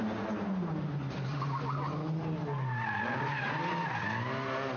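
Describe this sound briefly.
Rally car engine revving hard, its pitch rising and falling again and again as it accelerates and lifts through tight turns, with tyres squealing.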